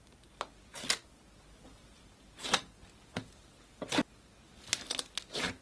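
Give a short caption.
Soft, fluffy slime being pressed, squished and stretched by hand: irregular short sticky clicks and air pops, some coming in quick clusters, with quiet gaps between.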